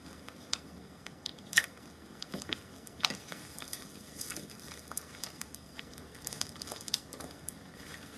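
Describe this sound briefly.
White slime loaded with foam beads and crushed pressed makeup being kneaded and squeezed by hand. It makes irregular crunchy crackling and squishing, in quick clusters of sharp crackles with short lulls between.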